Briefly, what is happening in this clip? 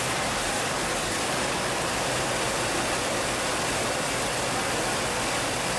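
Dodge Power Wagon's 360 cubic-inch V8 running steadily on wood gas from a gasifier, just after starting on choke, with a loud, even rushing noise over the engine sound.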